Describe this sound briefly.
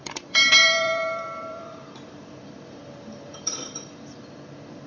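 Tableware clinking on a table: a few light knocks.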